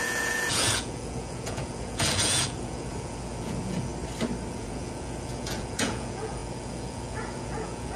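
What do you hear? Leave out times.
Work on an air-conditioning condenser during coil cleaning. A few sharp clicks and knocks come in the first part.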